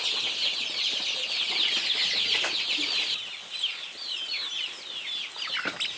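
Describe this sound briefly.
A flock of young joper chickens peeping in a dense, continuous chorus of high-pitched calls.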